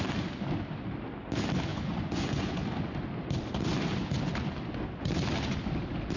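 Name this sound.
fireworks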